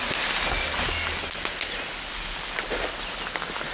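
Campfire with a pan of pancakes frying on it: a faint hiss with scattered sharp crackles and pops, three of them close together about one and a half seconds in.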